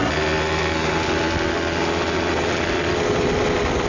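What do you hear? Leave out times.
Several small moped engines running as a group rides along the road, the engine note rising and falling with the throttle. The sound changes abruptly a few times as the mix of nearby bikes shifts.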